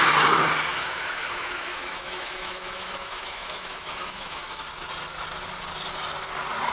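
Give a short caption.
H0-scale model freight train rolling past on its track.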